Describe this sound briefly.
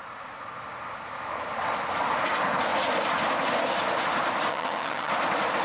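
Metro-North electric commuter trains passing at speed on steel rails, in two passes.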